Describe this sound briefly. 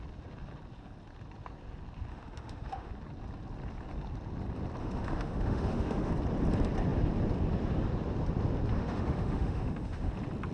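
Wind buffeting an action camera's microphone during a mountain bike ride on dirt singletrack, with the rumble of tyres on the trail and a few light rattles.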